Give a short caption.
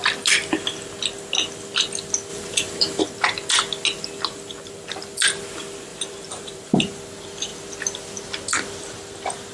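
Close-miked chewing of creamy macaroni and cheese: soft, wet mouth smacks and clicks at an irregular pace, with a faint steady hum underneath.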